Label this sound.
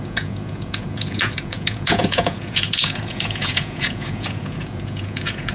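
plastic film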